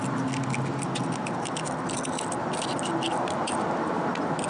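Small screwdriver tip picking and scraping shattered protective glass out of a camera lens cap: faint, irregular little clicks and ticks, with one sharper click near the end.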